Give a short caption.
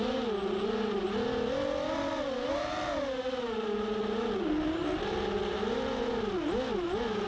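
FPV racing quadcopter's 2500 kV Skitzo brushless motors on a 3S battery whining through their propellers. The pitch rises and falls continuously in smooth swoops as the throttle is worked.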